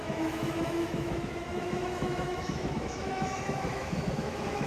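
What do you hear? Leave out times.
JR East E233 series electric train accelerating away from the platform: the whine of its VVVF inverter traction motors, several tones climbing slowly in pitch, over the rumble and clatter of its wheels on the rails.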